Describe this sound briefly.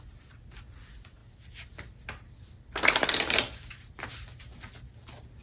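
A deck of tarot cards being shuffled by hand: soft sliding and light ticks of the cards.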